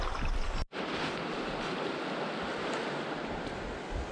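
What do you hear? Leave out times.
River water sloshing and splashing as someone wades through it. There are many small splashes.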